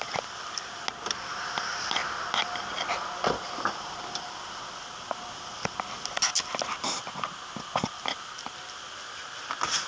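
Scattered clicks, taps and rustles of a handheld phone being moved inside a car's cabin, from the front seat to the back, with one fuller knock about three seconds in and a quick run of clicks about six seconds in, over a faint steady hiss.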